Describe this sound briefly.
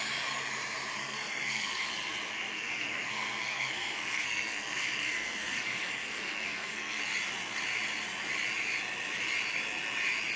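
Engine-driven portable rail grinder running steadily with its abrasive wheel on the rail head, grinding a welded rail joint flush. It makes a continuous grinding whine.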